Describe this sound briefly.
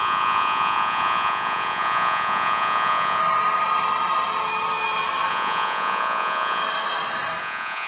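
N-gauge model trains running on the layout: a steady whir of small electric motors with wheel clatter on the track.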